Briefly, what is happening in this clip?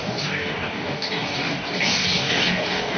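Water poured from a plastic pitcher, splashing over a dog and onto a wet concrete floor in uneven gushes.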